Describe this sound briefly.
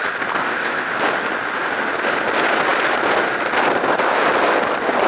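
Wind rushing over a bike-mounted action camera's microphone, mixed with the hiss of road-bike tyres rolling on tarmac and irregular crackles from road vibration.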